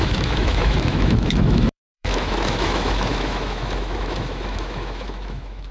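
Heavy rain falling on window glass, with a steady low rumble beneath it. The sound cuts out briefly about one and a half seconds in, then resumes and fades away near the end.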